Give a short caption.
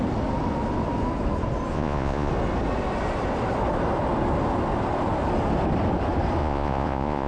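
Steady wind rumble and road noise while riding a Super73 ZX electric bike in traffic, with a steady whine that drifts a little in pitch.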